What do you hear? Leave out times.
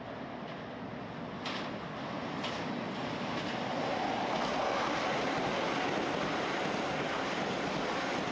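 Keisei 3400 series electric train running through at speed, its wheels clacking over rail joints.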